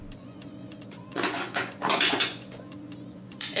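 A few quick hissing spritzes of a pump-bottle makeup setting spray misted over the face, followed by a woman starting to speak near the end.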